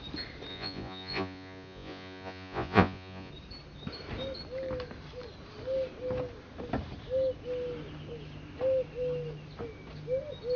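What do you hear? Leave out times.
Knocks and thumps of feet on a wooden shed's corrugated roof and loose boards.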